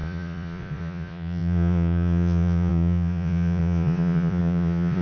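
Off-road vehicle's engine running steadily, then getting louder about one and a half seconds in as it takes more throttle, just after a single sharp click.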